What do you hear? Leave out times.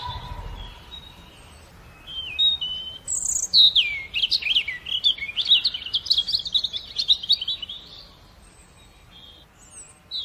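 Recorded woodland birdsong: several birds singing and calling in turn, a run of short high-pitched phrases of different shapes with brief gaps between them.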